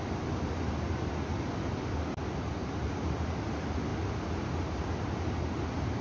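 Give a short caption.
Waterfall pouring into turbulent, churning rapids: a steady, even rush of falling water.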